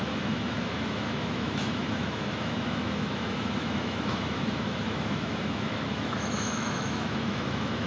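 Steady mechanical drone of commercial kitchen machinery, with a faint click early and a brief high ringing clink about six and a half seconds in.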